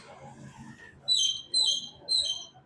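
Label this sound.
hand tools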